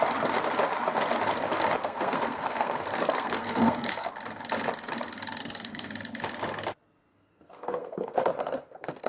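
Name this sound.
marble sorter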